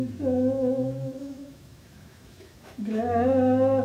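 Slow singing in long, held, hum-like notes. The voices trail off about one and a half seconds in and come back in about three seconds in.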